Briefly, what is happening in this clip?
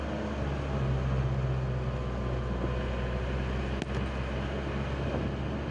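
Old Mitsubishi L300 pickup's engine running steadily in first gear, holding the heavily overloaded truck back on a downhill, heard from inside the cab where the engine sits under the seat.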